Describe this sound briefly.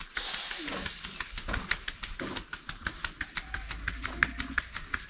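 Flour being sifted by hand through a wooden-rimmed drum sieve, shaken back and forth: a fast, even rattle of light ticks from the sieve.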